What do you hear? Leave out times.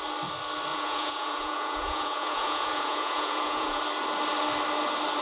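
Jet engines of a Northern Air Cargo twin-jet freighter taxiing past.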